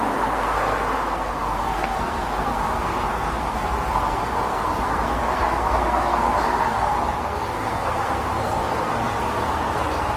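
Outdoor garden ambience: a steady background noise, with faint, brief bird chirps through the middle.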